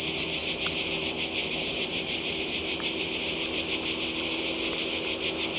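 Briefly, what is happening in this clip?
Chorus of cicadas shrilling without a break, a dense high buzz with a fast pulse.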